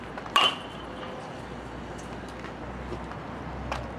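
Metal baseball bat striking a ball once, about half a second in: a sharp ping with a short ringing tail. Fainter clicks come at the start and near the end, over steady outdoor background noise.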